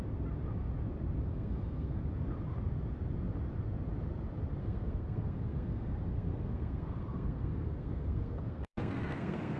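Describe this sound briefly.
Steady outdoor noise by a river during the spring ice drift, mostly a low rumble like wind on the microphone.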